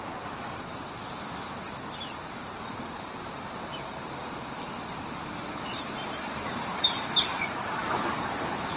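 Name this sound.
birds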